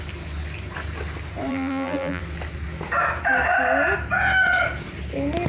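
A rooster crowing once: a loud call of nearly two seconds starting about two and a half seconds in, with a short break before its last part.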